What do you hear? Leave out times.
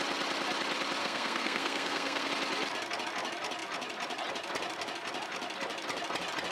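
Diesel engine of a river passenger ferry running with a rapid, steady thudding.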